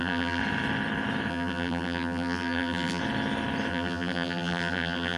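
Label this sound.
crow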